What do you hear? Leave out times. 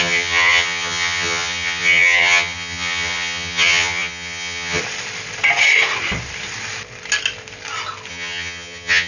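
Metal spatula scraping and tossing rice in a hot wok while it sizzles.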